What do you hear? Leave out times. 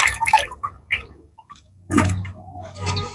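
Water splashing and dripping in several short bursts as a hand lifts small freshwater shrimp out of a metal basin of water and drops them wet onto a plate.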